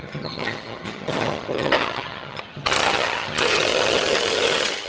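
Impact wrench running in two runs, the second about a second and a half long, tightening the bolts that mount a John Deere ExactEmerge planter row unit to the toolbar. Scattered metal clanks and ratchet clicks come before it.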